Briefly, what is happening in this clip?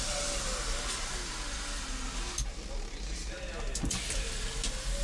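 The electric sliding rear window of a 2008 Dodge Ram 2500 cab opening: a click.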